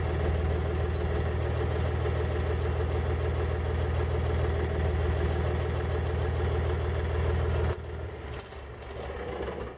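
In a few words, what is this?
tractor engine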